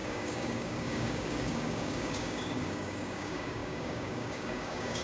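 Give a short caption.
Maxis automatic carpet washing machine running, its row of rotating brush discs scrubbing a foamy carpet.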